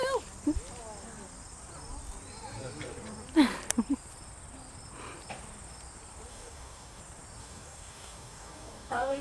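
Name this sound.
kestrel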